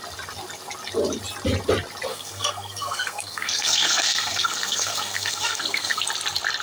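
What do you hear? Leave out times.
Thick chickpea curry (ghugni) boiling in a pan.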